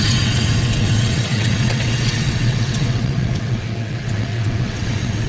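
Steady low vehicle rumble from a running engine, easing off slightly partway through, with a couple of sharp clicks.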